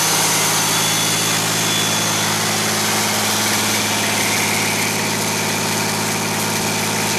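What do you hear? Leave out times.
Detroit Diesel Series 60 inline six-cylinder turbocharged diesel engine running steadily on a test stand.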